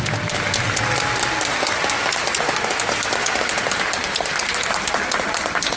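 Audience applauding, with many separate hand claps standing out.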